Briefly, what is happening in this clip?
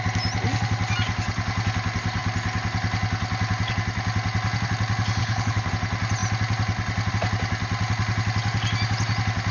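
Honda Rancher 350 ATV's single-cylinder engine idling while its Warn 2500 lb electric winch runs with a steady whine, paying out cable under the load of a 250 lb tilting tower.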